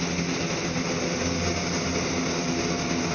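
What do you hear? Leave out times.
Military cargo aircraft's engines running steadily, a loud even drone with a thin constant high whine.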